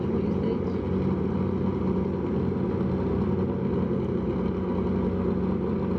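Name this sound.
motorcycle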